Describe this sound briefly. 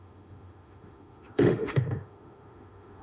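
Scattered sharp clicks and light knocks of hand tools and metal parts as a Model A Ford horn motor is being put back together.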